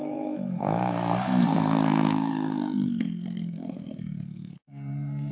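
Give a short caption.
Motorcycle engine running and revving as the bike rides along a dirt track, its pitch rising and falling with the throttle.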